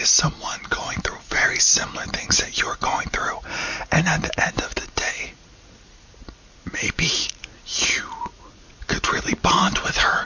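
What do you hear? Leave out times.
A man whispering, in phrases broken by short pauses.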